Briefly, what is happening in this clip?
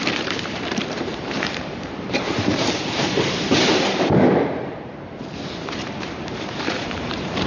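Newspaper crinkling and rustling as a long wooden propeller wrapped in newspaper is handled, lifted from a cardboard box and unwrapped.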